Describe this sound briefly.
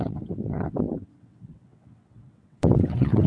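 Wind buffeting the microphone over choppy lake water around a kayak, a loud rushing noise broken by irregular gusts and splashes.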